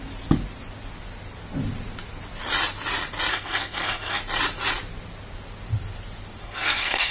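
Hands handling a homemade wooden slingbow stock with a cord wrapping: two light knocks, then a quick run of rubbing strokes on the wood and cord, about five a second for two seconds, and a sharp scrape near the end.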